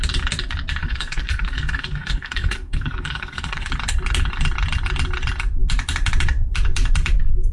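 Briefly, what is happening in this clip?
Continuous rapid typing on a C21 numpad mechanical keyboard fitted with vintage Wyse Cherry MX Black linear switches, lubed and filmed, in an aluminium plate: a dense run of key presses and clacks.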